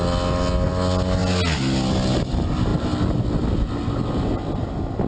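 Sports motorcycle passing at speed close by: its engine note climbs slightly on the approach, drops sharply in pitch as it goes past about one and a half seconds in, then fades away, with wind on the microphone.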